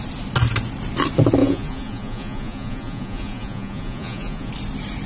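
Hands handling thin thread and a small pair of scissors: a few sharp clicks about half a second in, then faint scattered ticks.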